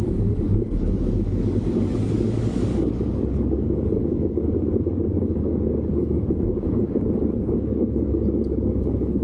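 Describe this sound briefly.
A vehicle running steadily, with constant low engine and road rumble.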